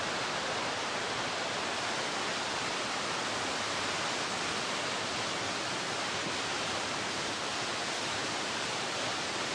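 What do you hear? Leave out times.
Laughing Falls pouring and the whitewater creek below it rushing over rocks: a steady, even rush of water.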